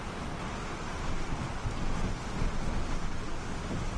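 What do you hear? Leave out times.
Strong storm wind of about 100 km/h buffeting the microphone, a loud low rumble that rises and falls with the gusts, over rough, wind-whipped storm-surge water.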